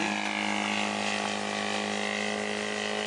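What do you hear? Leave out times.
Quarter-scale radio-controlled Ryan SC-W model airplane's engine running steadily in flight, heard faintly as an even hum whose higher tone slides slowly lower.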